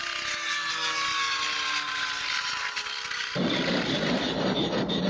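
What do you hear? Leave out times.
Steel pipe scraping and rubbing soft firebrick as a channel is carved out of it.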